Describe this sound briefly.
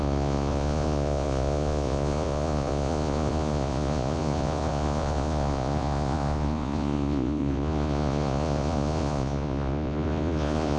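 Dirt-track crate late model race car V8 engines running at racing speed.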